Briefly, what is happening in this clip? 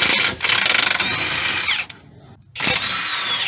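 Cordless impact wrench hammering a 17 mm motor mount nut loose in three bursts.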